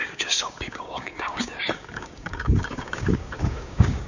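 Hushed, whispered talking, with several low thumps in the second half.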